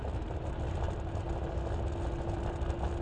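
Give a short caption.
Wind rushing over the microphone and road rumble from a moving electric scooter: an even, unbroken noise.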